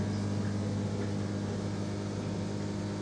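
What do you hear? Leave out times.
Aquarium pump humming steadily.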